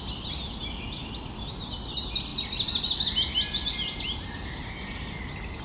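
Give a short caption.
Birdsong: small birds chirping and warbling.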